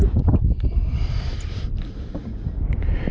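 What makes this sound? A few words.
wind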